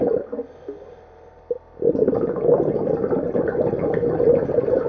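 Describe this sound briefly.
Underwater, a diver's exhaled breath bubbles out of a scuba regulator fed by a homemade 12-volt air-pump supply.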